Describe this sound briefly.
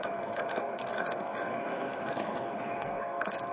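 Screwdriver and small screws clicking and ticking against an Autolite 2100 carburetor's aluminium body as the screws in its top are driven in: irregular light taps, a few sharper.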